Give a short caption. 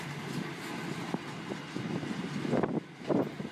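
Intermodal container train's wagons rolling past at close range: a steady rumble of wheels on rail.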